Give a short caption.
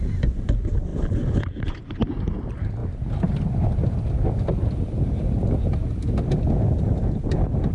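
Wind buffeting the microphone over the wash of choppy sea against a small skiff's hull, with scattered short knocks and splashes.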